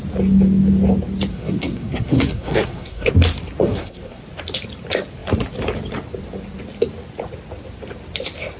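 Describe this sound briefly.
Close-miked eating of chicken liver curry with rice by hand: wet chewing with crunching bites and many sharp mouth clicks.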